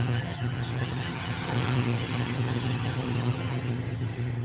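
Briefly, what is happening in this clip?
A pack of short-track stock cars racing around an oval, their engines droning steadily together and swelling several times as cars pass close by.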